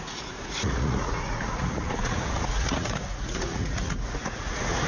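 Skateboard wheels rolling over concrete with a steady rumble, broken by several sharp clacks of the board hitting the ground, about two to four seconds in.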